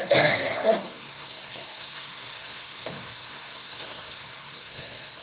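Whisked curd poured into hot oil in a frying pan for kadhi, with a loud burst of sound about half a second in, then a steady sizzle as a spatula stirs it through the pan.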